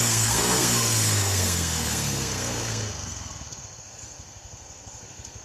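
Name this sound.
scooter engine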